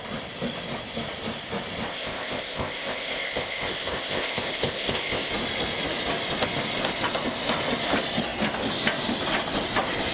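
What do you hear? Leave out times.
Southern Railway Maunsell S15 class 4-6-0 steam locomotive No. 847 moving slowly.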